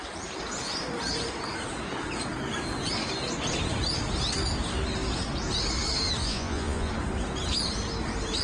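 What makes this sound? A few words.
bird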